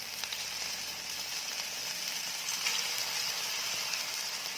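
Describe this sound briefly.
Potato patties shallow-frying in oil in a pan: a steady sizzle with a few faint crackles.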